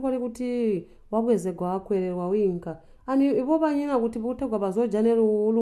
Tusimpe Pastoral Centre, Binga, Zimbabwe - what Banene told me...
...during the second day of our workshop, we talked at length about the culture among the Batonga and how it is passed on traditionally especially among women and children… in one of the one-to-one training sessions Lucia and Eunice record this beautiful conversation exchanging about what they learnt from their grandmothers…
a recording made during the one-to-one training sessions of a workshop on documentation skills convened by Zubo Trust; Zubo Trust is a women’s organization bringing women together for self-empowerment.
6 July 2016, ~12:00